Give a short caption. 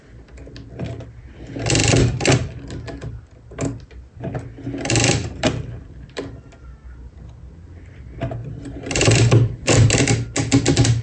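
Odhner Model 8 pinwheel calculator with its hand crank turned backward for subtraction. Each turn gives a burst of mechanical clicking and clatter, and there are lighter clicks between the turns. The last turns take the result below zero, so the result register rolls over to 9999999999997, standing for -3.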